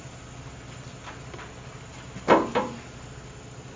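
Two sharp metallic clunks about a quarter second apart, near the middle, as the rear axle with its leaf springs is shifted against the truck's steel frame, over a steady low hum.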